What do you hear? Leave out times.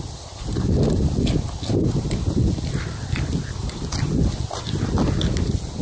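A dog panting close to the microphone in irregular breathy bursts.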